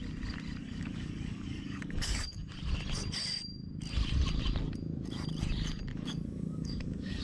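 Bison Squid 2500 spinning reel being cranked in stretches, a whirring with a thin high whine, over a low steady rumble.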